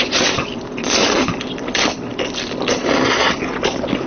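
Noodles being slurped into the mouth in several short slurps, with wet chewing between.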